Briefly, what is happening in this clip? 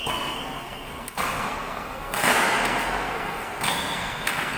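Badminton rally.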